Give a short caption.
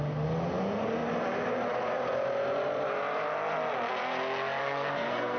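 Two Cadillac ATS-Vs' twin-turbo V6 engines at full throttle off the drag-strip start line.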